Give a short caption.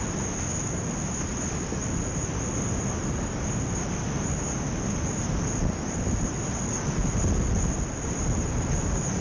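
Loud, steady rushing roar of a whitewater creek running high, with water and wind buffeting the microphone and a strong high hiss over it.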